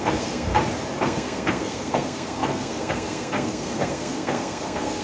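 Footfalls of someone walking on a motorized treadmill, about two steps a second, over the steady whir of the running belt and motor.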